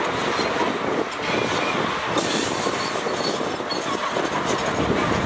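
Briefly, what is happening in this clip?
Shantui crawler bulldozer working, its steel tracks clanking and squealing with a dense run of clicks and short high squeaks over steady machine noise.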